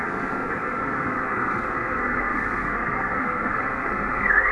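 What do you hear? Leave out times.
Yaesu FT-847 transceiver receiving the RS-44 satellite downlink in sideband mode: a steady, muffled hiss of receiver static with no voices.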